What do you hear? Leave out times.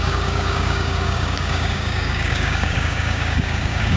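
Farm tractor's diesel engine running at a steady low idle.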